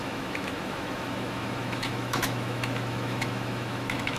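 Computer keyboard keys pressed one at a time to step through a BIOS setup menu. There are a handful of sharp clicks, mostly in the second half, over a steady low hum.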